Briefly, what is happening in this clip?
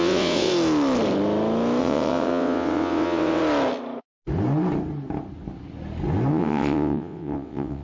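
A Chevrolet Camaro with Kooks headers and its stock cat-back exhaust opened up, idling with a quick blip.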